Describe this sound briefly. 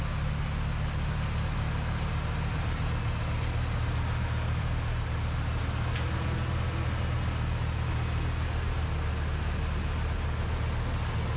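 Heavy diesel engines of dump trucks and a loader running a snowblower, a steady low drone under a continuous rushing noise.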